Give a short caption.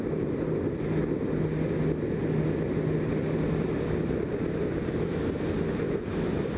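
Twin propeller motors of a Nitroplanes Grand Cruiser RC plane in flight, heard from a camera on the airframe: a loud, steady drone mixed with airflow rush.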